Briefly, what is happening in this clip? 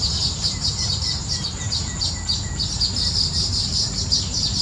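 Weaver birds chattering in a dense, continuous run of fast high twittering.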